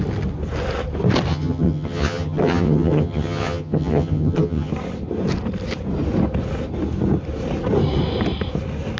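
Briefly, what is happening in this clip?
Sewer inspection camera's push cable being pulled back out through a cleanout.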